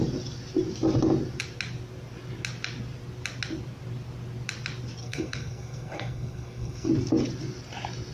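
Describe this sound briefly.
Plastic clicks and handling noise from an LED headlamp being adjusted by hand.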